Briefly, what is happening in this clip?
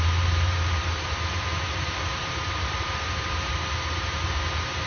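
A small 12-volt fan cooling a resistor discharge bank's heatsink, running steadily with a low hum and a hiss.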